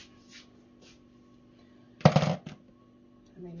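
Craft supplies being handled on a table: a few faint rustles, then one short, loud burst of rustling and clatter about two seconds in.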